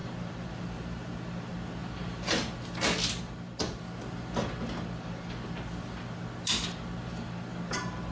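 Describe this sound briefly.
Irregular clanks, clicks and knocks of metal parts and hand tools being handled while the upper radiator mount is refitted over a Jeep Cherokee XJ's new radiator, over a steady low hum.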